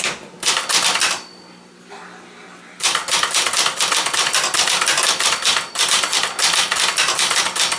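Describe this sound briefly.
Typing on a 1967 Signature 440T manual portable typewriter, built by Brother: fast runs of keystrokes with the typebars striking the platen, broken by brief pauses a few times.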